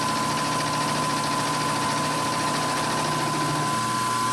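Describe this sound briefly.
Milling machine taking a heavy roughing cut in 1144 stressproof steel with a large roughing end mill under flood coolant: a steady run of motor and cutting noise.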